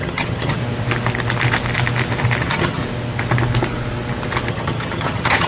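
A glue stick rubbed in quick, quiet strokes along the edges of a stack of brown paper lunch bags, giving irregular soft scratches and ticks against paper.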